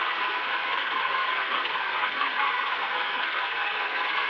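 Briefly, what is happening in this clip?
Steady outdoor background hiss picked up by the feeder camera's microphone, with no distinct event.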